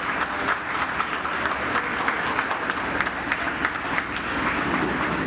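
A small group applauding: a steady, dense patter of hand claps.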